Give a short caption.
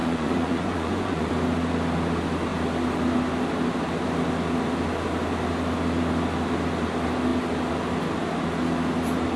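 Inside a Hiroshima Electric Railway 800-series streetcar: loud, steady cabin noise with a low hum and steady tones, which the recordist calls the noisiest tram sound he has recorded.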